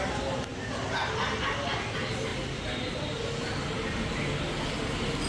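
Street traffic ambience: a steady rumble of motor vehicles with indistinct voices mixed in.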